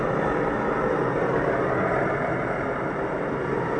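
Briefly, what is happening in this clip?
Brass pressurized blowtorch burning, its flame jet giving a loud, steady, continuous rushing noise.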